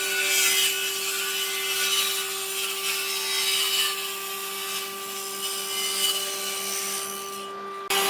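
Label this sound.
woodworking machine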